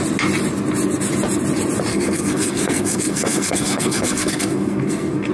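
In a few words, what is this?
scrubbing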